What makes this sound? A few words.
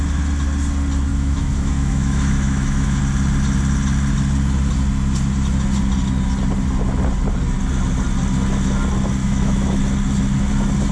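truck engine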